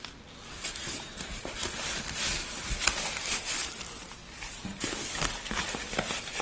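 Corrugated cardboard package being torn open by hand: faint, irregular crackles and snaps of the cardboard, with crinkling of a plastic wrapping.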